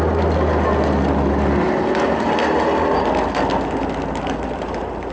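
Low, steady engine hum that drops away about one and a half seconds in, with a few scattered knocks.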